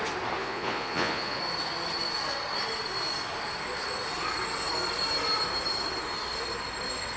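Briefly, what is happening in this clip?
H0-scale model passenger train running slowly along the layout's track.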